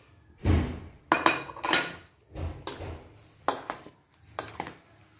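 A spoon clattering and scraping against a ceramic plate and a stainless steel mixing bowl as diced mango is scraped off the plate into the bowl and stirred in: a series of separate knocks and scrapes, roughly one every half second to a second.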